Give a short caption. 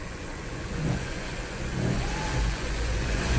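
Maruti Suzuki Baleno engine idling.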